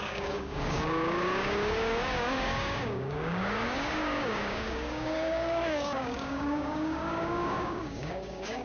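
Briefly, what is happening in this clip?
Nissan GT-R R35's twin-turbo V6 accelerating hard through the gears on an Armytrix valvetronic exhaust.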